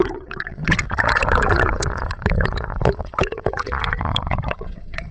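Sea water sloshing and bubbling around a camera dipping just under the surface, heard muffled through the waterproof housing, with many sharp knocks and a loud low thump near the end.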